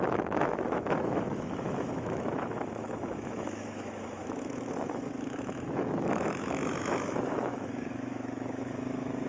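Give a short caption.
ATV engine running at a steady drone while riding.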